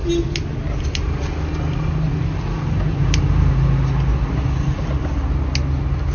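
Street traffic: a motor vehicle's engine running nearby as a steady low rumble, with a few short, sharp clicks over it.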